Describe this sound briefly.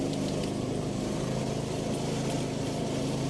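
Small motorbike engine running at low, fairly steady speed while riding, its pitch dipping and rising slightly a few times.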